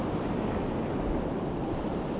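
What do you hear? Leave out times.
Wind blowing across the microphone, over a steady wash of sea water.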